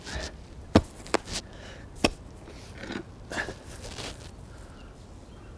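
A spade digging into garden soil: a few sharp knocks of the blade striking into the earth, between short scraping rustles of soil being cut and shifted.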